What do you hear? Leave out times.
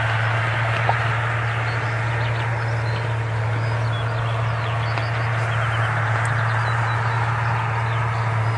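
Tractor's diesel engine droning steadily in the distance while it pulls a strip-till cultivator, with a few faint bird chirps.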